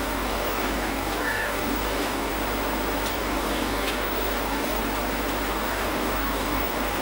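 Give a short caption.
Loud, steady electrical hum with hiss.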